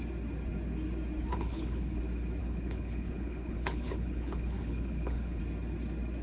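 Steady low hum of background room noise, with a few faint clicks and scrapes of a metal spoon scooping sour cream out of a plastic tub into a pot of mashed potatoes.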